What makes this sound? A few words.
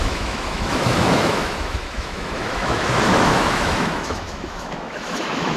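lake waves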